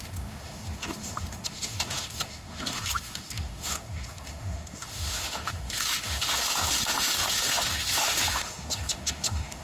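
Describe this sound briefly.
Muddy water sloshing and splashing in a shallow puddle as hands grope through it and caught fish thrash.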